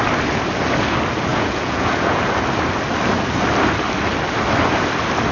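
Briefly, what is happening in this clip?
Wind rushing steadily on the microphone.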